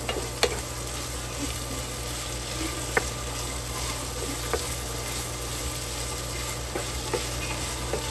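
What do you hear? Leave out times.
Sliced bottle gourd and ground pork sizzling in a nonstick frying pan while a wooden spatula stirs them, with an occasional sharp tap or scrape of the spatula against the pan.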